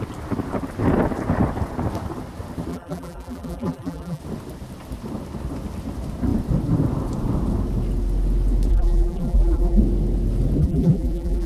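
Rolling thunder with rain, the sound of a thunderstorm. About seven or seven and a half seconds in, a steady low drone with a held higher tone comes in underneath it.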